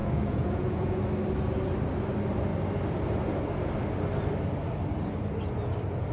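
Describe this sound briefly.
MTR M-Train stopped at a platform.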